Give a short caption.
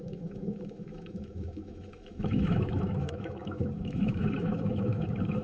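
Scuba regulator breathing underwater, heard close.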